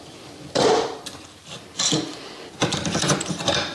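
Metal clicks from a muzzle brake being broken loose and unscrewed from a rifle barrel: one sharp knock about a second in, then a lighter click and a quick run of small metallic clicks near the end.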